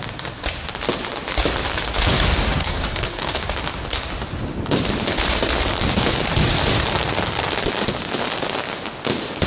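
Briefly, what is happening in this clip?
Aerial fireworks display.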